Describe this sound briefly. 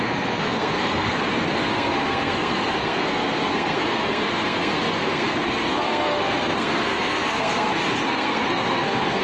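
Shallow mountain river rushing steadily over rocks and through small rapids.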